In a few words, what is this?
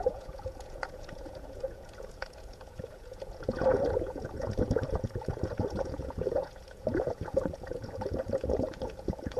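water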